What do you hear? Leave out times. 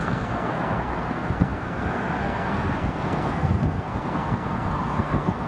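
Steady rushing noise of airliner jet engines at taxi power, with a low hum beneath and scattered short clicks.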